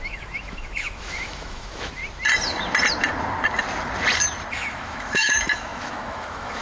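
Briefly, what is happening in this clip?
Birds calling with short, quick chirps in scattered clusters.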